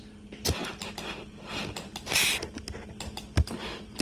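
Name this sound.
computer keyboard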